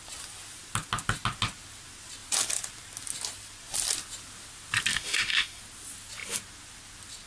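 Small wooden-block alphabet stamps knocking and clicking against the table, ink pad and their wooden box as a letter stamp is picked out, inked and pressed onto a paper strip. A quick run of light taps comes about a second in, and the sharpest clicks about five and a half seconds in.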